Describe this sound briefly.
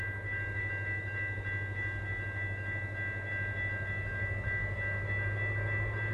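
Diesel train running steadily, its engine a continuous low drone, with a steady high whine alongside.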